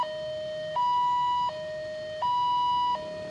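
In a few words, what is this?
level crossing alarm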